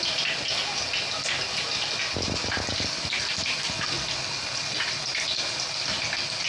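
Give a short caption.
Mushabbak batter frying in hot oil in a small frying pan: a steady sizzle with crackles and pops that eases off gradually.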